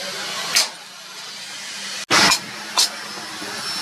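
Three sharp metallic strikes of a hammer on a leaf-spring steel machete blade against an anvil, each with a short ring: one about a second in, then two half a second apart past the middle.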